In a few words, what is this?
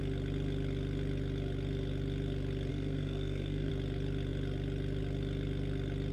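car exhaust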